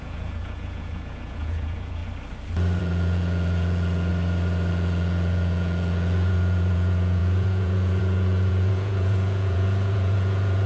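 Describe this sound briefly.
Volvo Penta D2-55 four-cylinder marine diesel starting up.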